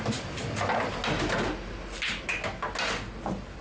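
Pool balls clacking: a one-handed cue stroke sends the cue ball into the object balls, with a series of sharp knocks as balls hit each other and the cushions, the loudest in the first second and around two seconds in.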